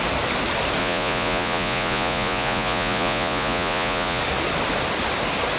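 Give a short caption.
Steady rushing of a shallow mountain stream flowing over stones, an even hiss of water with no change in level.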